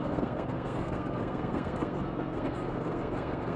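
A 2007 Triumph America's 865cc parallel-twin engine running steadily while cruising, with wind and road noise, heard through a microphone in the rider's helmet.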